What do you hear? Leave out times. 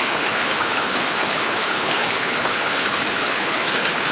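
Heavy rain falling steadily, an even hiss of water.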